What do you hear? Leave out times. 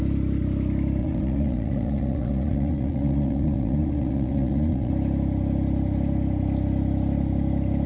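Can-Am Ryker Rally's three-cylinder Rotax 900 ACE engine idling steadily through a Brannon King aftermarket exhaust with its baffle fitted.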